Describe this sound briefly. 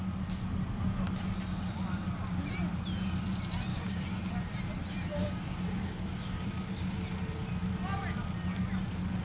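M4 Sherman tank's engine idling with a steady low rumble.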